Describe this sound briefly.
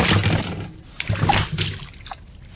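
A hooked northern pike splashing and thrashing in the water beside a kayak as it is scooped into a landing net. The splashing comes in repeated bursts.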